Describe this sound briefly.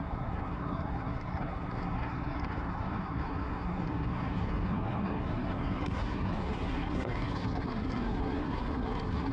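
Diesel locomotive of a passenger train approaching and passing, its engine's low hum and the train's rumble growing steadily louder.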